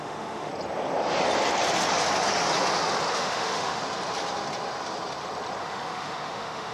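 Full-size SUV driving past close by on asphalt: engine and tyre noise swelling to a peak about one and a half seconds in, then fading slowly as it drives away.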